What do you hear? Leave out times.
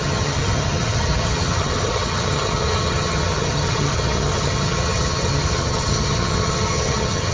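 Diesel engine of a tracked mini excavator running steadily: a low drone at an even level.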